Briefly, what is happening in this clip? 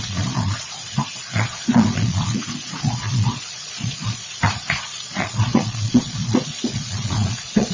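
Pork and red curry paste frying in a wok: scattered pops and crackles over a low rumble that comes and goes.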